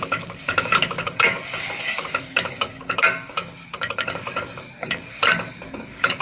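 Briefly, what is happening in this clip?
Wooden spoon stirring flour into melted butter in a stainless steel pot, scraping and knocking against the pot in quick, irregular strokes.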